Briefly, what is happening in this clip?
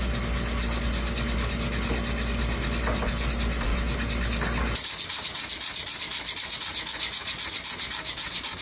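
A hand file rasping against a small stone as it is carved by hand: fast, steady scraping strokes.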